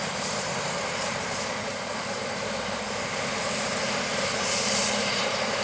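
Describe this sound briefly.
Heavy diesel engines working under load as a Volvo T450D tractor pulls a K-Tec 1233 pull-pan scraper loading clay, with a crawler dozer push-loading behind it. A loud, steady drone that does not let up.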